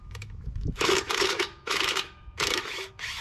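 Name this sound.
cordless drill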